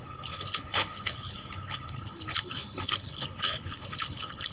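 Irregular sharp wet clicks and smacks of eating soaked rice (panta bhat) by hand from a metal plate, a few every second.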